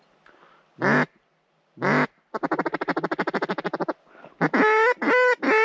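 Duck call blown close by at calling ducks: two drawn-out quacks, then a fast rolling chatter like a feed chuckle, then a cadence of about eight loud quacks.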